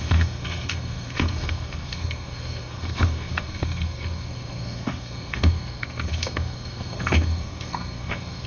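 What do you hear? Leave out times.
Metal fork clicking and scraping against lobster shell and the plate while meat is picked out.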